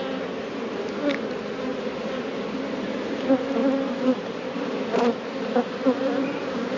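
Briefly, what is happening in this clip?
Honey bees buzzing over the open frames of a hive, a steady hum.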